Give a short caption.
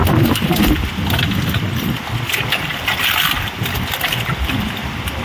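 Water sloshing and splashing.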